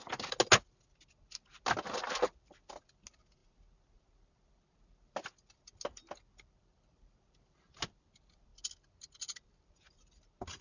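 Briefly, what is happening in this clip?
Metal clicks and rattles as a knife-sharpening angle guide and its steel rods are handled.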